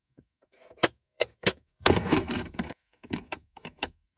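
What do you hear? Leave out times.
Small objects being handled and packed into a car's centre console: plastic containers and cables rattling, clicking and rustling in short bursts with brief silent gaps between them.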